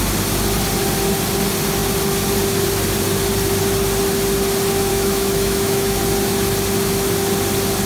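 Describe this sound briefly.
Roller conveyor shot blast cleaning machine running: a steady machine hum with a strong constant tone over an even hiss.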